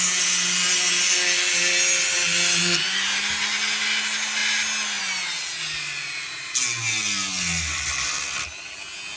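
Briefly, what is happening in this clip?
Dremel 4200 rotary tool running with an abrasive bit, grinding and rubbing through the paint on grooved wood to give a distressed, worn look. The motor's whine holds steady.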